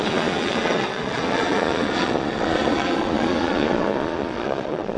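Jet engines of a twin-engine airliner at takeoff thrust as it lifts off, a loud steady rushing roar that eases off near the end.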